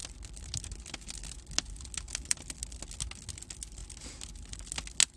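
Wood fire of pine logs and pallet skids crackling and popping in an open-doored wood furnace: sharp, irregular snaps over a low steady rumble. It cuts off suddenly near the end.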